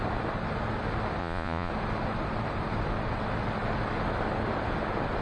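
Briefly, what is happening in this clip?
Single-engine light aircraft in flight: the propeller engine drones steadily with a low, even hum under a loud rush of air over the outside-mounted camera.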